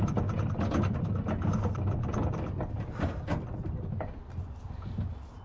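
A motor running steadily with a fast mechanical clatter of ticks; the sound drops off about five and a half seconds in.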